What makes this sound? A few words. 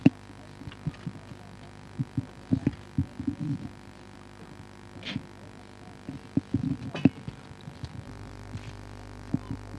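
knocks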